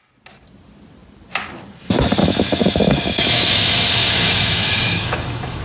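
A few clicks and knocks, then a steady high hiss of escaping air that starts about a third of the way in and slowly fades: air leaking from a BMW engine's intake, the sign of a vacuum leak.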